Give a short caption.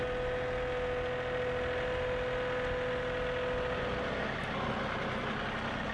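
John Deere compact tractor's diesel engine running under load as it moves a shed with its front loader.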